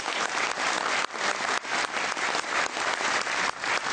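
Audience applause: many people clapping together.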